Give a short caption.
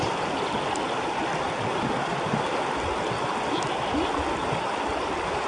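Shallow river flowing over rocks: a steady rush of running water.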